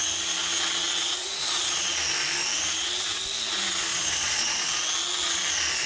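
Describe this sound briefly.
A faint low hum.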